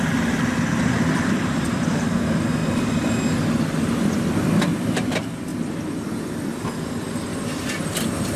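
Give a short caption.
Alstom Citadis low-floor trams running past on their rails, a steady noise of motors and wheels mixed with street traffic.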